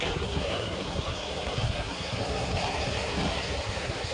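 Petrol-station forecourt noise: a steady low rumble with a hiss over it.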